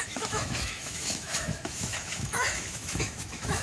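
Boxing gloves thudding on gloves and headgear, and sneakers scuffing on the ring canvas, as two boys spar: a string of irregular short knocks, with two brief voice sounds near the start and past the middle.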